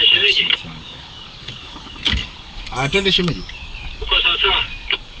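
Indistinct voices of passengers talking in short bursts over the low, steady running of a safari vehicle on a dirt road, with one sharp knock about two seconds in.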